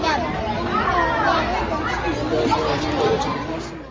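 Indistinct chatter of several voices around a dinner table, fading out at the very end.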